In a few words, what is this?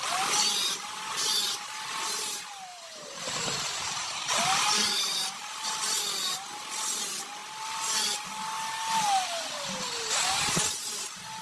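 power tool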